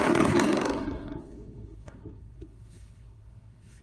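Coiled-spring door stop flicked by a puppy's paw, twanging twice in quick succession with a buzzing ring that dies away over about a second and a half. A few faint light taps follow.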